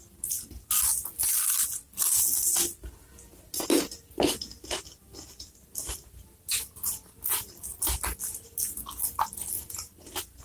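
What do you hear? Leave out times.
Close-up crunchy chewing and biting of raw okra dipped in sambal, with many sharp, irregular crunches and short pauses between mouthfuls.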